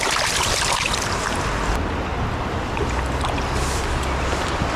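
Fast, high-running stream water rushing, with wind rumbling on the microphone; a little louder in the first second.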